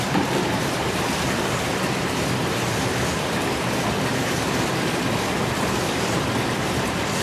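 A sudden gush and clunk as water starts pouring from a rocking spout into a small tank, with a second knock just under a second later. Then a steady splashing rush of running water.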